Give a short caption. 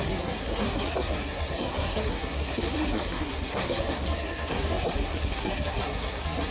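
Electric model trains running on model track.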